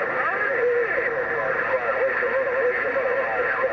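Another station's voice coming through a President HR2510 radio's speaker on 27.085 MHz: narrow, tinny speech over steady static hiss.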